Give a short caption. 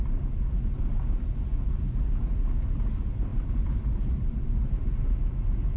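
Steady low rumble of a car driving slowly, heard from inside the vehicle: engine and tyre noise.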